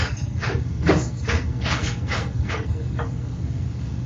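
Pencil strokes scratching on drawing paper, quick short strokes about four a second that stop about three seconds in.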